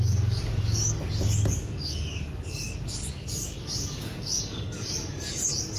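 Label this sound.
baby birds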